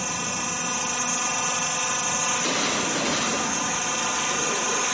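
Corrugated roof-sheet curving machine running, a steady mechanical drive noise carrying several steady whining tones. About two and a half seconds in the tones fade and a more even, rougher running noise takes over.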